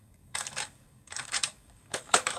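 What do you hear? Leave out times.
Plastic clicks of a Nerf Elite blaster being primed and dry-fired with no darts loaded, so it doesn't shoot.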